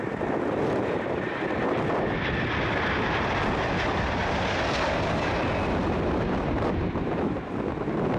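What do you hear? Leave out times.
Jet airliner engines passing close by, loud and steady.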